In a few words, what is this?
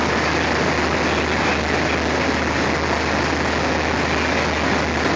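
diesel locomotive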